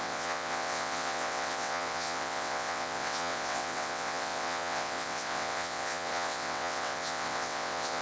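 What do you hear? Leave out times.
Heavy rain falling steadily as a dense, even hiss.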